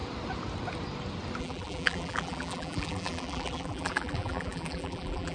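Soft water sounds on a lake, small splashes and drips with scattered light ticks, as young swans and mallards preen and dabble at the surface.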